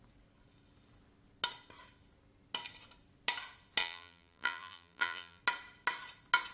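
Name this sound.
stirring spoon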